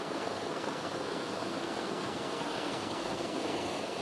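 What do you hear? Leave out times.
B-24 (PB4Y-1) Liberator's four radial piston engines running.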